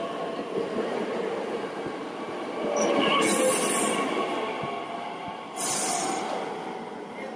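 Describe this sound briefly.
A red electric regional multiple-unit train running in along a station platform.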